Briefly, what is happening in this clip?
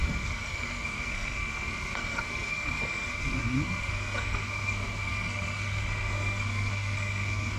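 Steady machine hum with a constant high-pitched whine, with a few light clicks and knocks from handling parts.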